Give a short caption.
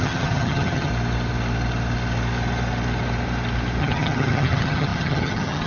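2020 Bobcat E32 mini excavator's diesel engine running steadily while the machine tracks over gravel and works its boom.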